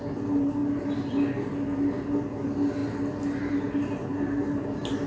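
A steady machine-like hum over background noise, with a few faint clicks of fingers mixing rice and curry on a plate, the clearest about four and a half seconds in.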